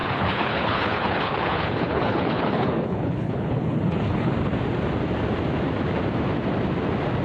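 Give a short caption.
Steady wind rushing over the microphone of a motorcycle moving at speed, drowning out other sound.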